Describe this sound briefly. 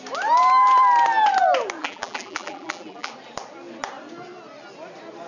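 Room full of children and adults chattering.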